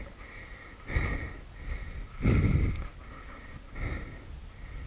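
A motorcycle stuck in deep sand being pushed free: three surges of effort with heavy breathing, as the engine is revved and the rear wheel churns sand.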